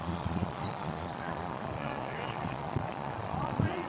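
Distant, indistinct voices of players talking across an open cricket field over a steady outdoor background.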